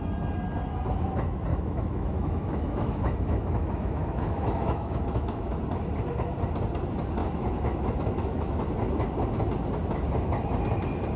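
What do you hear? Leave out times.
New York City subway (4) train, an R142-family car set, running through the station with a steady, loud rumble of steel wheels on the rails.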